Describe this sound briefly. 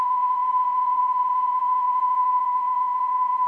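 Steady 1 kHz test tone with a faint hiss, the signal generator's modulation coming out of a Maxcom 4E FM CB radio's speaker while its detector coil is tuned for maximum audio.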